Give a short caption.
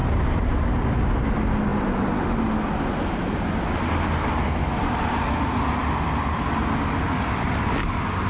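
Wind rushing over the helmet-camera microphone, with road noise, while riding an electric motorcycle at speed.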